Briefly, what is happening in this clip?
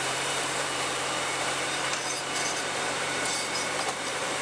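Fire-ground noise: a steady engine hum from fire vehicles runs under a constant hissing rush of water spray and burning debris, with occasional faint crackles.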